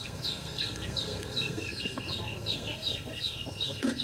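Chicks peeping continuously, a quick run of short falling high notes about four a second, with a louder hen cluck near the end.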